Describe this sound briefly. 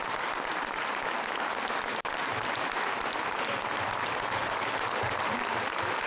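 Audience applauding: a large crowd's dense, steady clapping.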